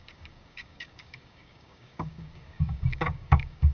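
A landed largemouth bass flopping on a bass boat's carpeted deck: a run of dull thumps with a few sharp knocks, starting about two seconds in, a few per second.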